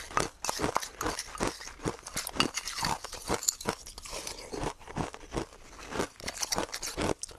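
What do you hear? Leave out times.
Close-miked chewing of crushed ice.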